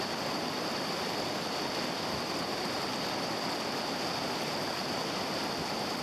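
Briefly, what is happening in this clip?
Whitewater rapid rushing and churning steadily, a loud continuous roar of fast water over rocks.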